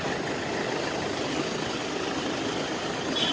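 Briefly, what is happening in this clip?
Steady engine and traffic hum, like a vehicle idling.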